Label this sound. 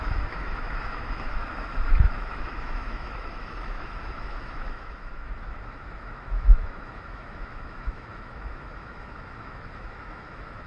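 creek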